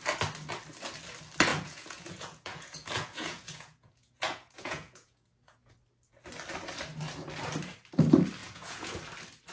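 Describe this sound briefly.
Plastic protective wrap being peeled and crumpled off a 1/14-scale metal-and-wood lowboy trailer, crinkling in uneven spells, with knocks and clicks from handling the trailer on a table.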